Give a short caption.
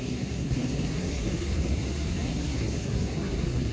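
Hot-air balloon's propane burner firing in one long, loud, steady blast, heard from the basket just below it.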